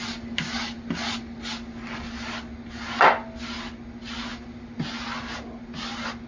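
Stiff grooming brush stroked through the hair of a taxidermied deer shoulder mount, brushing cleaning solution into it: a dry rubbing swish repeated about two to three times a second. One sharper, louder clack comes a little past halfway.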